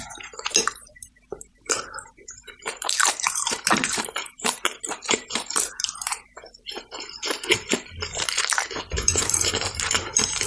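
Close-miked chewing and mouth sounds of a person eating turkey rolls: a rapid run of small clicks and smacks, busier in the second half.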